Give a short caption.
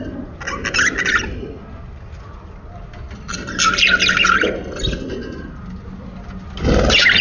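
A flock of caged budgerigars chirping and chattering.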